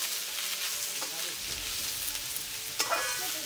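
Sliced onions sizzling steadily in hot mustard oil in an aluminium kadhai, being browned while a metal spatula stirs them. The spatula scrapes and clinks against the pan a few times, sharpest just after the start and near the end.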